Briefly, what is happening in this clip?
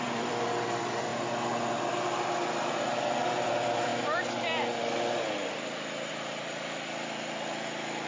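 Lawn mower engine running steadily with a constant hum.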